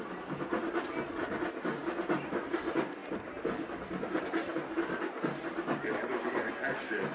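Stadium crowd noise at a college football game between plays: a steady din of many voices with scattered sharper sounds mixed in.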